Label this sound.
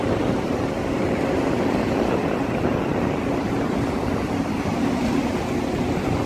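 waves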